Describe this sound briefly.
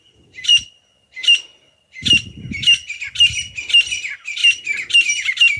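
Grey francolin calling.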